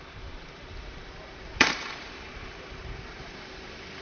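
A single sharp bang about one and a half seconds in, with a short ringing tail, over a low steady rumble.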